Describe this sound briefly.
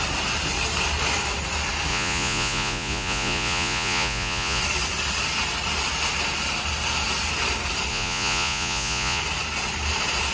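Large steel cauldron of water at a full rolling boil: a steady, unbroken hissing with a low rumble underneath.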